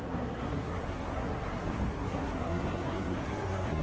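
Wind on the microphone: a steady, low rushing noise with no distinct events.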